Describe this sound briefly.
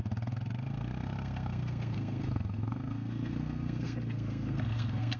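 ATV engine running and revving.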